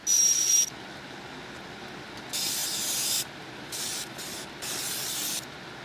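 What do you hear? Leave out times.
Powder-coating gun spraying powder in repeated short hissing bursts of compressed air as the trigger is pulled and released, the first handful with a thin high whistle.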